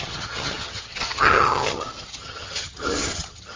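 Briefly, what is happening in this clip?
Footsteps and paws crunching and rustling through dry leaves and pine needles as a person walks behind a leashed tracking dog working a trail.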